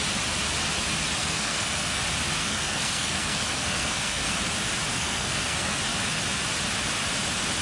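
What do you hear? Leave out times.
Water cascading down a wall fountain: a steady, unbroken rushing.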